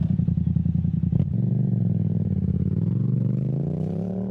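Yamaha MT-07's parallel-twin engine through an aftermarket Arashi exhaust, running with a lumpy idle beat, then revving slowly upward for a few seconds.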